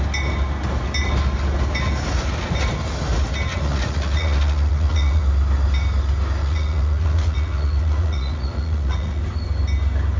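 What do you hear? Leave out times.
Metra commuter train passing.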